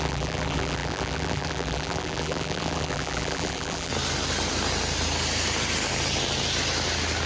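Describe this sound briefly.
Heavy rain pouring onto a city street and pavement, a steady loud hiss.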